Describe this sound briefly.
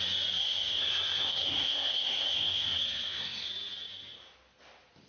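Electric power sander running steadily with a high whine, sanding the plywood of a boat hull.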